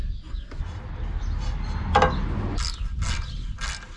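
A few short metallic clicks and scrapes from hand work with a tool on an implement's drive shaft guard while it is being opened for greasing. The clearest is a brief ringing clink about two seconds in.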